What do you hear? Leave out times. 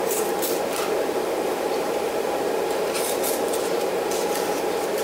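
Scissors snipping and poking into a cardboard toilet paper roll to make a hole, small crisp snips in two runs.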